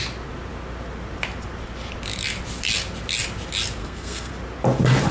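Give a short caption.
An Allen wrench working a screw on a Gresen hydraulic control valve.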